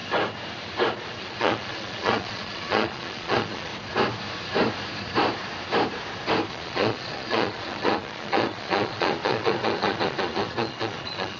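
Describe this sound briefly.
Steam locomotive exhaust chuffing in a steady beat as it works a heavy train.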